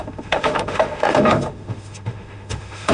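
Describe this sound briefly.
Irregular metal clanks, knocks and scrapes as parts of a vintage Polaris snowmobile's chassis are pried and worked loose with a long pry bar, in several short clusters.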